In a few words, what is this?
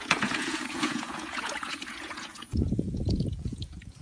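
water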